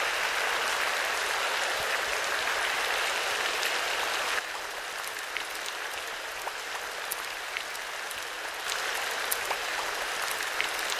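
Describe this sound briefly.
Water drops falling from an overhead grid of drip emitters into a shallow pool, a dense steady patter like rain on water with a few sharper single drips.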